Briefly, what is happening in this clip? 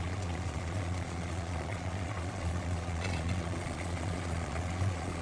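A pot of fish stewing in vinegar broth boiling hard, a steady bubbling over a low hum.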